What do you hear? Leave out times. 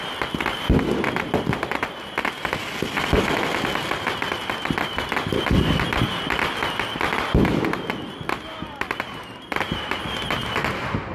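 Fireworks going off: dense crackling and popping of bursting shells.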